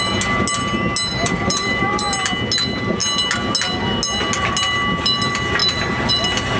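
Gasoline-powered miniature train running along its track: a rapid, even clicking about four times a second over a steady high whine and a low rumble.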